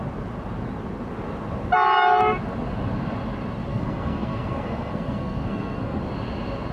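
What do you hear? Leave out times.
A heavy freight train hauled by Pacific National NR-class diesel-electric locomotives approaches and passes. Its engine and wheel-on-rail noise grows steadily louder.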